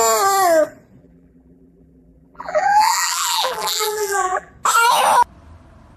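French bulldog howling in long, crying calls: one falling in pitch in the first second, a longer one rising then falling a few seconds in, and a short last call that cuts off suddenly near the end.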